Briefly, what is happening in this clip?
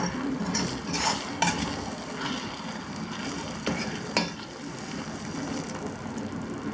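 Paneer butter masala gravy sizzling in a pan over the flame while a spoon stirs it, with a run of scrapes and knocks against the pan.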